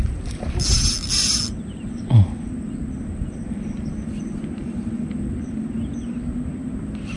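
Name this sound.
fishing reel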